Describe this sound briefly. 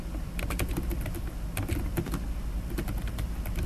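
Typing on a computer keyboard: quick keystrokes in short irregular runs, over a low steady hum.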